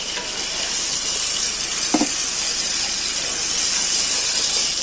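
Margarine, garlic and flour sizzling steadily in a frying pan on a gas hob while they are stirred with a wooden spoon.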